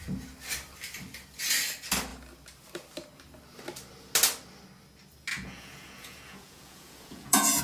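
Scattered clicks, knocks and rustles of a person moving about and handling things, with a few sharp, louder clatters.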